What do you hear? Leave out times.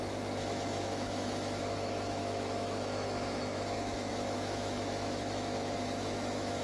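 Little Wonder Optimax walk-behind blower running steadily at working speed, its engine and fan blowing pine needles across the ground.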